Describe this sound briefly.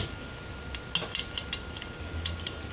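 Scattered light clinks and ticks of a measuring spoon and a glass bottle as sake is measured out into the spoon.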